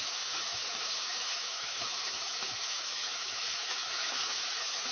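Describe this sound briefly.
Cauliflower, onion and chopped tomato sautéing in oil and ghee in a steel pot: a steady sizzle with a wooden spatula stirring.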